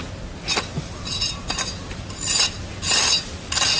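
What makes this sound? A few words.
machete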